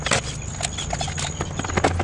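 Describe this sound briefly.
Scattered sharp clicks and light knocks of hands working loose the plastic headlight and header panel parts at the front of a car, over a low steady hum.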